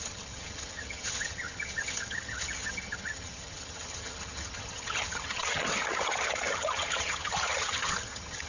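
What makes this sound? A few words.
water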